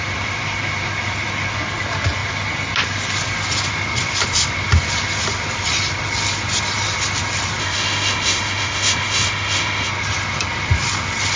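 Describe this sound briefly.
Light clicks and taps of small metal parts being handled over a low steady workshop hum.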